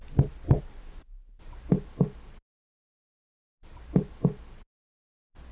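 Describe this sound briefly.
Clinical chest percussion.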